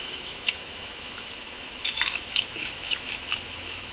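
A few faint clicks and crackles as a small ripe Black Pearl chilli is broken open between the fingers, over a steady background hiss.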